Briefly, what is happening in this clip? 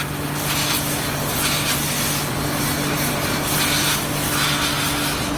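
Steady steel-mill machinery drone with a low two-tone hum.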